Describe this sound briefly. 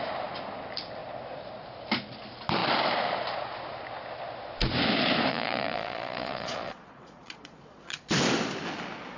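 Rifle shots at an outdoor shooting range, each sharp crack trailing off in a short echo.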